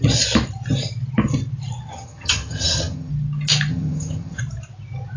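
Close-up wet chewing and lip smacking of a mouthful of rice and greens, with soft squishes and clicks as fingers mix rice on the plate, over a steady low hum.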